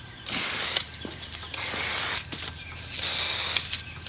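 Aerosol marking paint sprayed from a can on a wand in short hisses, three of them about a second apart, as bed outlines are painted onto bare dirt. Footsteps and faint bird chirps sound between them.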